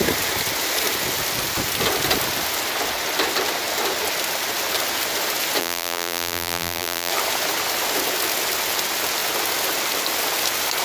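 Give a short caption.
Heavy rain pouring steadily in a windstorm, with a few low gusts buffeting the microphone.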